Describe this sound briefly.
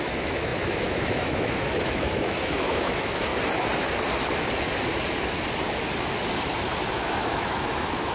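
Steady rushing of choppy ocean water, with wind.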